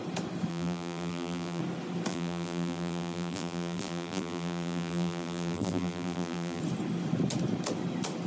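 Weeds and vines being pulled up and cut by hand: about ten sharp, irregular snaps and cracks of breaking stems, over a steady low hum.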